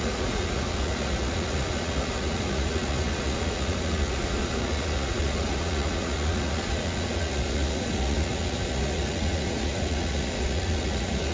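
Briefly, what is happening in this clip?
Pink noise played through a sound system as a test signal for tuning the room's EQ: a steady, even hiss with a heavy low end.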